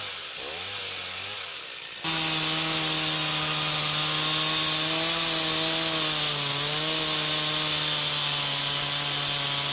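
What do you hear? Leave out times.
Stihl two-stroke chainsaw running at high speed under load, cutting into Douglas fir to hollow out the head of a dugout canoe.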